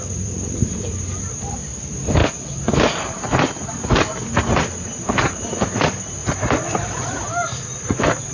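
Footsteps on rocky ground starting about two and a half seconds in: a run of sharp, irregular steps, one or two a second, over a steady high-pitched insect buzz.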